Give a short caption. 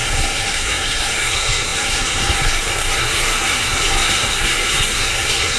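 Motorcycle engine running steadily while being ridden, heard from the onboard camera along with road noise.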